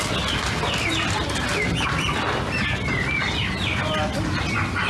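Flock of chickens clucking, many short falling calls overlapping one another.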